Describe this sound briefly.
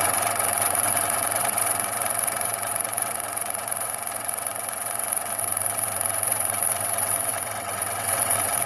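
Metal lathe running steadily while turning a duralumin ball, the cutter swung in an arc on a spherical-turning fixture. A constant motor hum is topped by a thin, steady high-pitched whine.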